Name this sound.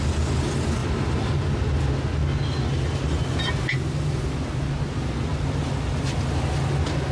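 traffic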